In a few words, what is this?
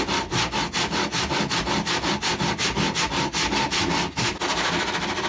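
handsaw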